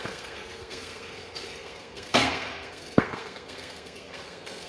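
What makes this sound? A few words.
hammer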